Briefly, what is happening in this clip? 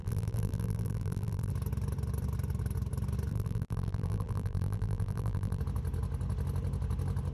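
Turbocharged, fully forged RB30 straight-six in a Nissan R31 Skyline, fitted with a big Crow cam, running steadily and heard at the exhaust.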